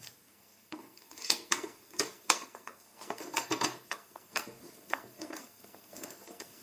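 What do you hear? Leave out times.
Irregular light clicks and small knocks of a Singer Promise 1408's plastic end cover being handled into place and a screw being driven into it with a screwdriver.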